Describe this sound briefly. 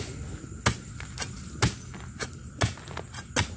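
Metal digging tool chopping into stony soil to dig out termite mushrooms.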